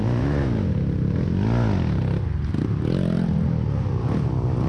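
Dirt bike engine heard close up from the rider's seat, revving up and easing off over and over, about once a second, as the throttle is worked on the trail.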